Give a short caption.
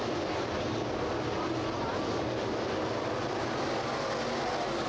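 Dirt late model race cars with GM 602 crate V8 engines running flat out around a dirt oval.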